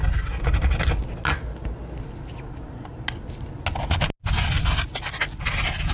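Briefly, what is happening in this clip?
Small metal watchmaker's tools scratching and clicking on a fusee pocket watch movement as it is taken apart.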